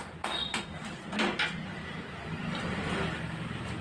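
Hammer strikes on a motorcycle engine's crankcase, knocking the case halves apart: several sharp blows in the first second and a half, then a low steady rumble.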